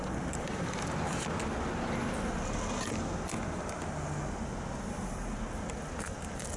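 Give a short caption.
Steady outdoor background noise with a low rumble, broken by a few short, sharp clicks.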